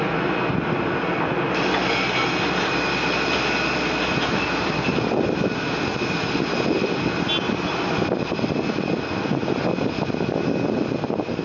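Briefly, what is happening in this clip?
Jet airliner engine noise at an airport apron: a continuous rushing sound with a faint steady high whine running through it.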